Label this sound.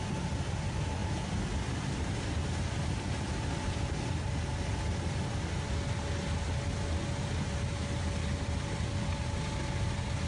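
tractor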